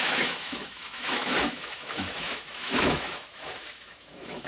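Plastic shipping wrap rustling and crinkling in irregular handfuls as it is pulled off a golf stand bag, the loudest crinkle about three seconds in.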